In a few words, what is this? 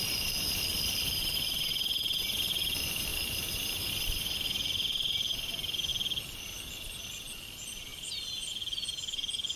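crickets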